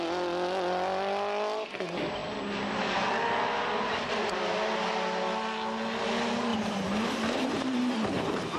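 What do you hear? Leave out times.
Toyota Celica GT-Four ST185 Group A rally car's turbocharged 2.0-litre four-cylinder engine at full throttle, its pitch climbing through the gears again and again. It breaks off several times for gear changes and lifts.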